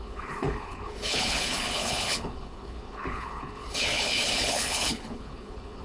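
Stanley hand plane taking shavings off the edge of a beech door, about one-second strokes: two full strokes and a third starting near the end, with a light knock of the plane before some of them. The plane is putting a slight leading edge on the door.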